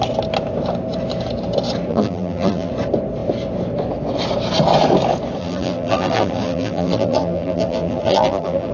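Hand-handling noises of a plastic wiring-harness connector and corrugated wire loom being worked onto a diesel fuel rail pressure sensor in a cramped spot: scattered clicks, rubbing and scraping, with a longer rustle about halfway and a few sharp clicks near the end. A steady faint hum sits underneath.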